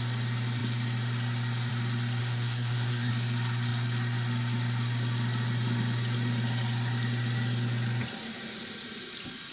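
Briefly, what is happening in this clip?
Kitchen sink garbage disposal running, grinding sprout waste with a loud steady motor hum while tap water pours into the drain.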